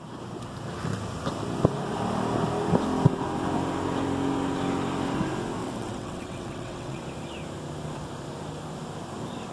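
A steady low drone like a distant engine over outdoor background noise, with a few faint clicks in the first few seconds; it eases off slightly about halfway through.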